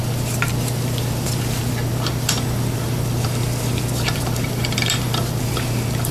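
A metal T-handle being fitted into a pressure pot's frame: scattered faint clicks and taps, two of them sharper, over a steady low electrical hum.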